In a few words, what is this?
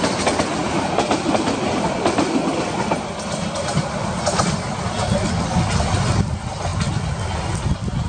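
train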